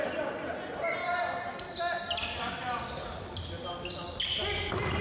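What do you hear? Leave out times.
Basketball game in a gymnasium: a ball bouncing on the wooden court, with players and bench shouting and calling out over the play.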